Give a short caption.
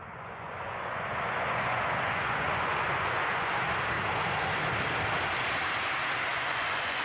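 Boeing 747 jet airliner's four turbofan engines at takeoff power.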